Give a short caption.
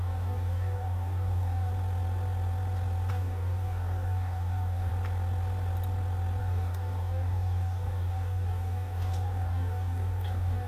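Steady low hum with fainter steady higher tones over it, and a few faint clicks.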